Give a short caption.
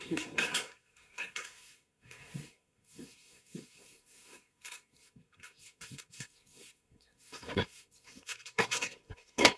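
Freshly pasted wallpaper being worked onto the wall: a plastic smoothing spatula rubs and scrapes over the paper in two longer passes, with scattered clicks and taps in between.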